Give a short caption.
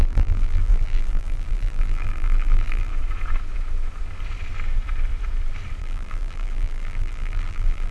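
Steady wind buffeting on the camera microphone with tyre rumble and crunch on gravel as a Cannondale Super V900 mountain bike rolls downhill.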